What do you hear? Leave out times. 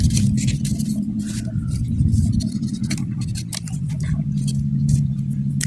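Knife blade scraping and cutting the bark off a young pear tree's stem to strip a ring of it, a quick string of faint scratchy clicks over a steady low hum.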